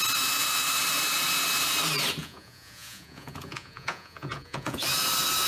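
Cordless drill/driver running a long extension bit to drive in the bolts that hold the model's engine mount in place. It spins with a steady whine for about two and a half seconds, stops, and starts again near the end.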